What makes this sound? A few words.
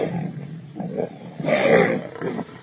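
lion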